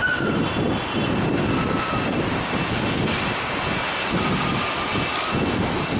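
Boeing 747-400F freighter's four turbofan engines running at taxi power: a steady high whine with a few thin tones that drift slightly in pitch, over an uneven, gusty low rumble.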